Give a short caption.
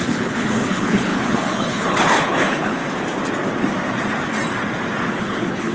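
Freight train tank cars rolling past close by: a steady, loud rumble and clatter of steel wheels on the rails.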